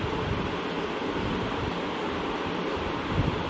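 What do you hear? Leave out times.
Steady background hiss.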